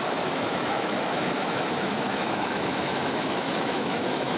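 Steady rushing hiss of floor spark fountains spraying sparks.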